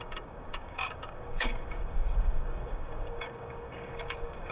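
Small clicks and rattles of trailer wiring and plastic connectors being handled and tucked into place at a breakaway switch, with one sharper click about one and a half seconds in.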